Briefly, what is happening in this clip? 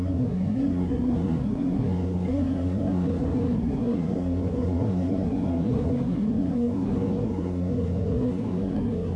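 Mooney M20J's four-cylinder Lycoming engine and propeller droning steadily at climb power, heard inside the cabin just after takeoff.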